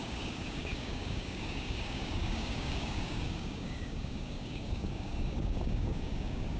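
Ocean surf washing up onto a sandy beach, a steady rush of breaking waves that swells louder about five and a half seconds in, with wind rumbling on the microphone.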